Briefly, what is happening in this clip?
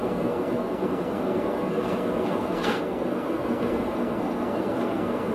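Hammer blows on glowing wrought iron set on a steel anvil.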